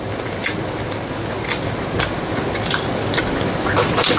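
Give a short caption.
A person chewing a mouthful of noodles, with scattered small clicks and mouth noises.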